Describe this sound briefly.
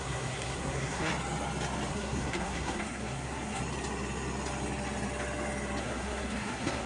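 Caterpillar E120B hydraulic excavator's diesel engine running steadily as it digs into the soil.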